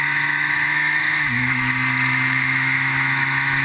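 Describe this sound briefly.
Onboard sound of a Formula BMW single-seater's engine, a four-cylinder BMW motorcycle unit, driven hard around a track.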